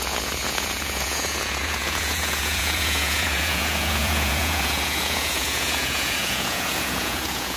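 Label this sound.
rain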